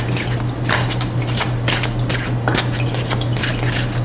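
A deck of tarot cards shuffled by hand: a quick, irregular run of light card clicks.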